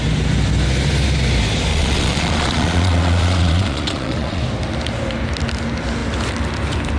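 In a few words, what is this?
car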